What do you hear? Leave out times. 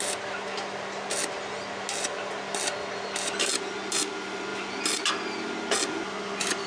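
Stick (arc) welding on square steel tubing: the arc crackles and pops irregularly as tacks and short beads are laid, over a steady hum.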